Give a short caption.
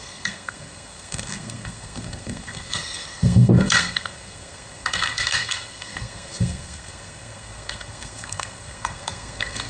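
Pliers working on a small pressed-steel toy truck's chassis and axles: scattered light metal clicks and taps.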